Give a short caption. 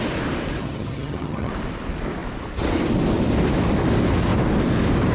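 Ocean surf washing up the beach, with wind buffeting the microphone.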